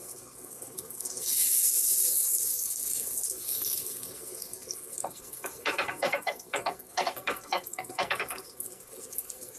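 Butter sizzling on a hot griddle as a silicone brush spreads it. The sizzle rises about a second in, and a run of short, quick brushing strokes comes between about five and eight seconds in.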